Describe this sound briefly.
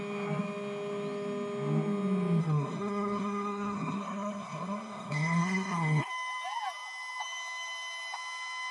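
CNC milling machine spindle running with an end mill cutting profiles out of a metal sheet: a steady high-pitched whine made of several tones.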